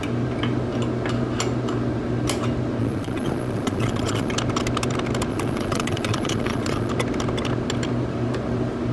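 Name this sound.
wrench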